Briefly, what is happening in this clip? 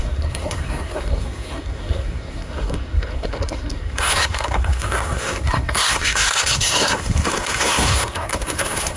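Handling noise of work on a stepladder against a canvas tent.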